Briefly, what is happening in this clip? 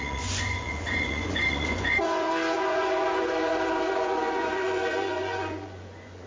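VIA Rail passenger train approaching and passing at speed.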